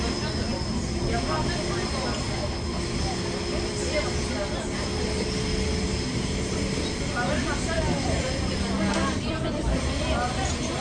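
Commuter train running on the rails, heard from inside the passenger car: a steady low rumble of the wheels with thin, steady whines that fade out about seven seconds in. Passengers talk quietly in the background.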